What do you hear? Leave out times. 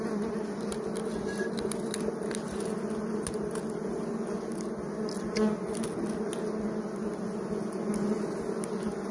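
Disturbed colony of wild honeybees buzzing steadily around their exposed comb as it is handled.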